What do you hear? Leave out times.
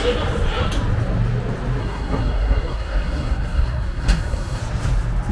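Elevator doors sliding and the elevator's steady low hum.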